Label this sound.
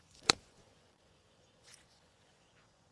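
golf club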